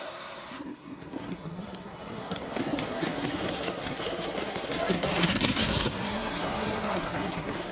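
Lego train running along plastic track close by: a steady rattle of plastic wheels on the rails with dense fast clicking over the track joints and a low motor hum.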